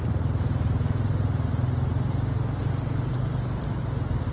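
An engine running steadily, a low even drone with a fine regular pulse.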